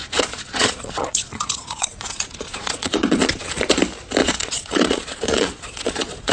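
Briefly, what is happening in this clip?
Close-up crunching and chewing of hard ice cubes, a steady run of loud, irregular crunches.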